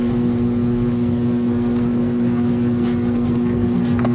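Steady hum made of a few held, even tones over a low noise floor, with faint marker strokes on paper near the end.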